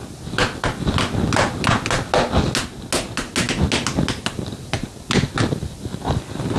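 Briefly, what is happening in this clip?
Wooden rolling pin rolling paratha dough on a countertop in low, rumbling strokes.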